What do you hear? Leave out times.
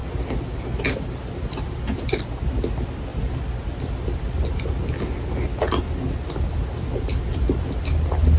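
Close-miked chewing of frozen milk-cream bread: soft mouth clicks and smacks at an irregular pace.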